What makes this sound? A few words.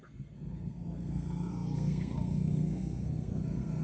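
vehicle engine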